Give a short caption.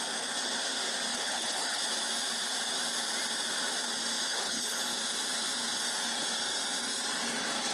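Small turbine engine of an RC model F-16 jet running steadily on the ground, a loud even rush with a thin high whine.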